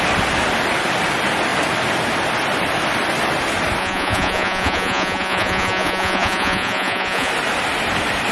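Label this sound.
power tool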